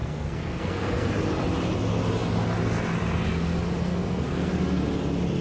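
Steady low engine drone, with a broad rushing noise that swells about one and a half to three and a half seconds in.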